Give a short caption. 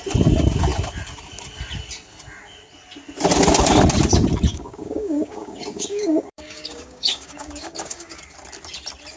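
Domestic pigeons cooing.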